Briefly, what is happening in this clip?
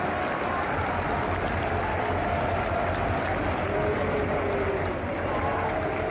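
Football crowd in a stadium stand applauding, with voices calling out among the clapping.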